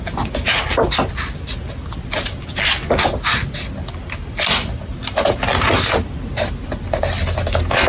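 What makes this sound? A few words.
page turning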